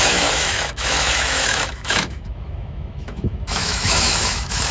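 Cordless electric ratchet whirring in three bursts as it runs bolts in, the last burst near the end the longest.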